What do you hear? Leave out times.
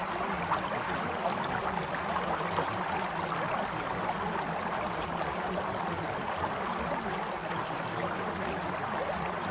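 Steady running water, like a flowing stream, with no change in level, and a few faint low steady tones held underneath.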